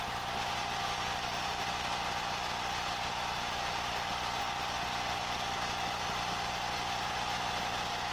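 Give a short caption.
Film projector running: a steady motor hum and hiss with a constant high whine.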